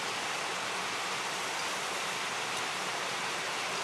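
Steady rushing of flowing water, an even hiss-like noise with no change in level.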